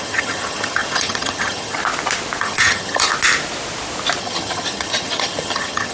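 Long-nosed utility lighter being handled and clicked to light a candle: scattered small clicks and rustles, with three sharp clicks a little after two and a half seconds in.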